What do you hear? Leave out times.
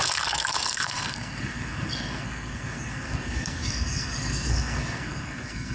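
Small stream of water trickling and splashing over stones into a paddy-field ditch.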